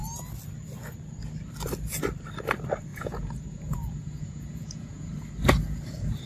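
Monkey sounds: scattered small clicks and knocks with two brief high squeaks, the loudest a single knock about five seconds in, over a steady low hum.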